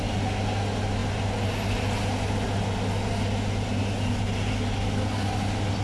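A steady low hum that does not change, with no distinct clicks or other events.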